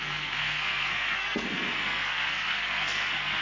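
Theatre audience applauding steadily as a carnival comparsa's choral piece ends, with a brief louder shout from the crowd about one and a half seconds in.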